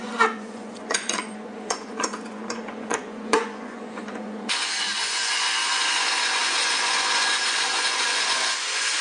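Metal clinks and knocks of a ring spanner working a bolt held in a steel bench vise, over a low steady hum. About four and a half seconds in, an angle grinder cuts in, grinding metal with a loud, steady hiss.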